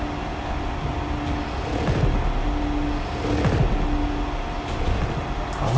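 Film-trailer soundtrack: a low rumbling drone under a steady high hum, with a mid-pitched note held and repeated four times.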